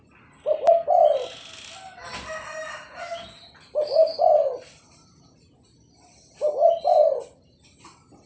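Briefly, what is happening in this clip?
Spotted dove (tekukur) cooing in its cage.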